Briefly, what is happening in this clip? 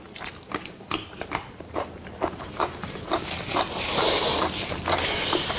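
Close-up eating sounds of Chapagetti black-bean noodles: chewing and several loud noodle slurps.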